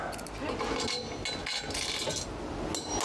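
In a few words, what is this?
cordless drill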